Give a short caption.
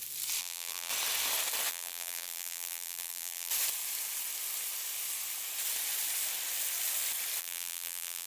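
Scattered sharp slaps and taps of ground meat being shaped into a patty by hand.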